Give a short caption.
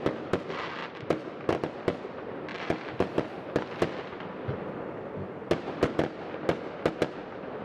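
Aerial fireworks display: shells bursting in a rapid, irregular string of sharp bangs over a continuous din of crackle and echo.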